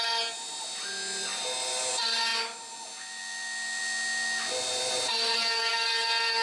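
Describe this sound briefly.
CNC router spindle cutting a groove into a wooden post turned on a rotary axis: a steady whine made of several tones.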